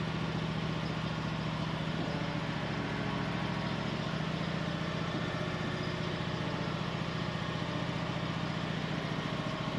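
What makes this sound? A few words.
mower engine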